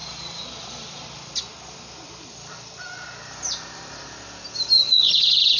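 Caged lined seedeater (bigodinho) singing: two sharp, high, down-slurred notes, then, about five seconds in, a loud, fast, high trill of rapidly repeated notes, about ten a second.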